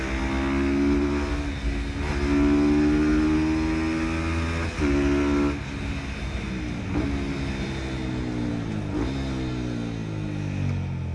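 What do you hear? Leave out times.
Sport motorcycle engine accelerating hard through the gears.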